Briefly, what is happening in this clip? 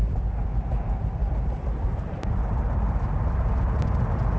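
Road and tyre noise of a Tesla Model 3 driving through a road tunnel, heard in the car's cabin.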